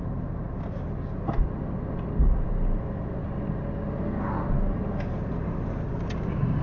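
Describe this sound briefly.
Steady car engine and road noise heard from inside the cabin, with a few dull low thumps.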